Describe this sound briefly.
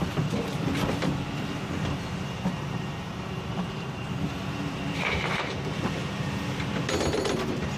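Doosan DX235LCR excavator's diesel engine running steadily under hydraulic load.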